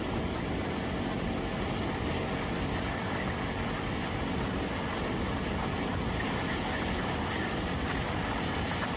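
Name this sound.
vehicle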